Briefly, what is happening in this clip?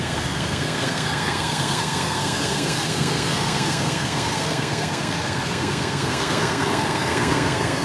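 Steady outdoor background noise with a low hum underneath, like distant road traffic; no animal calls stand out.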